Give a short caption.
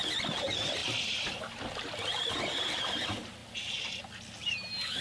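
Water lapping against a fibreglass boat hull, and a fishing reel cranked in two stretches while a fish is fought on a bent rod.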